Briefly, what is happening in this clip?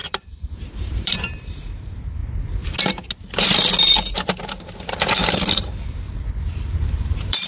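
Flat steel offcut discs and small cut steel pieces clinking and scraping against each other as a gloved hand rummages through a pile of them in a galvanized steel box.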